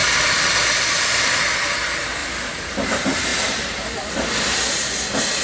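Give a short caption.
Steam locomotive 898.01, a narrow-gauge tank engine, hissing loudly from its open cylinder drain cocks as it moves off slowly. The hiss starts suddenly and surges and eases in pulses with the piston strokes, dropping back briefly a few times.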